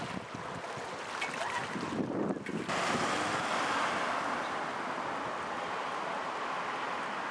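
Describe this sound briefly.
Wind buffeting a microphone outdoors: a steady rushing with gusts, changing abruptly several times.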